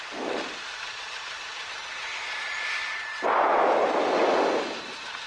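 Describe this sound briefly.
Cessna 172's engine idling as the plane taxis, heard inside the cabin as a steady hiss.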